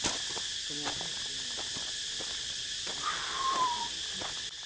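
Steady high-pitched drone of insects, with faint distant voices underneath and a short falling whistle about three seconds in.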